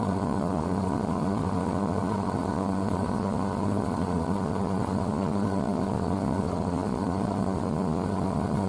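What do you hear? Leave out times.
Blomberg WNF9448 front-loading washing machine spinning its drum at a steady speed, its motor giving a steady hum while foamy water swishes around inside. This is the spin between the main wash and the first rinse.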